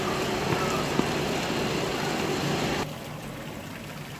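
Crowd hubbub over the steady splashing of a small fountain's water jets. About three seconds in the level drops suddenly, leaving a quieter, even rush of water.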